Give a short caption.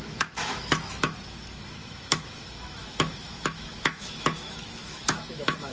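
Heavy cleaver chopping through chicken legs and bone onto a wooden log chopping block.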